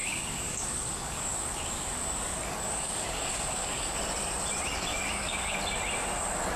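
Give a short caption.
Steady high-pitched insect drone.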